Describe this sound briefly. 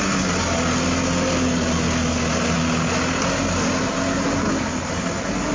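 Isuzu Elf HD dump truck's turbo-diesel engine running under load as the full truck drives off, its note wavering in pitch and fading as it moves away.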